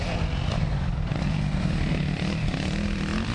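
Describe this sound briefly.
Motocross dirt bike engines running hard, the pitch rising and falling with the throttle.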